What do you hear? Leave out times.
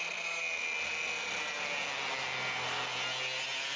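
Cordless angle grinder cutting through the steel shackle of a padlock on a gate: a steady motor whine under a loud, hissing grind of the disc on metal.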